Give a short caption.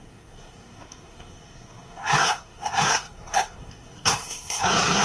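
Portable mini electric sewing machine starting up. Its motor and needle run in four short spurts.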